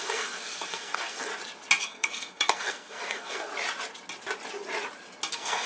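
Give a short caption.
A perforated metal ladle stirring and scraping through a thick frying masala in a metal pot, mixing in freshly added chilli powder, the oil sizzling underneath. Several sharp metallic clicks where the ladle knocks the pot.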